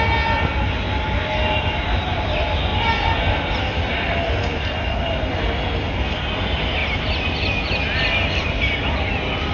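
Low, steady rumble of a distant train, with birds calling in short high chirps that come thickest near the end.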